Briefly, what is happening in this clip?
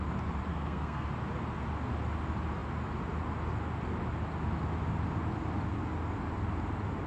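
Steady outdoor background noise: a low rumble with a hiss above it, with no distinct events.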